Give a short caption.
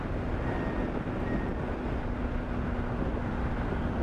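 Motorcycle cruising at about 90 km/h, its engine running steadily under heavy wind rush on the microphone.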